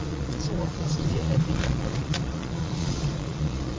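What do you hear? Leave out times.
Car engine and road noise heard from inside the cabin while driving slowly, a steady low rumble.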